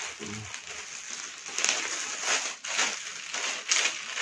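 Clear plastic packaging around a new backpack crinkling and rustling as hands press and handle it, in uneven bursts.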